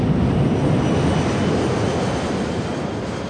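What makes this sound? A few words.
jet airliner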